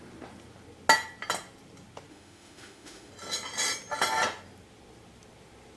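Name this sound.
cordless drill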